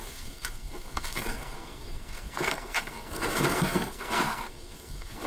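Hands digging and rummaging through loose soil inside plastic five-gallon buckets to get the red potatoes out, making rustling scrapes with a few sharp knocks.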